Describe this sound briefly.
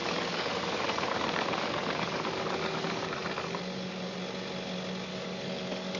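Caterpillar 308E mini excavator's diesel engine running steadily at working revs, its note shifting a few times as it works.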